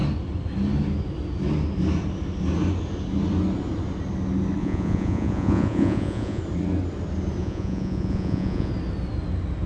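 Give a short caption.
Steady low drone of a cargo ferry's diesel engine heard from the open deck, with wind and water noise.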